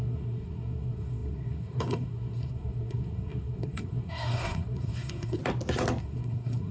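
A rotary cutter rolling through two layers of quilting fabric along an acrylic ruler on a cutting mat, a short rasp about halfway through. Two sharp clacks follow as the plastic ruler is shifted on the mat, over a steady low hum.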